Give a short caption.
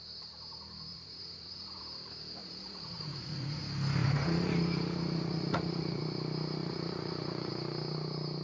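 Steady high-pitched buzz of an insect chorus in roadside trees.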